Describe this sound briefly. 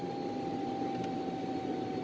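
Steady drone of a light aircraft's engine and airflow heard inside the cabin on final approach.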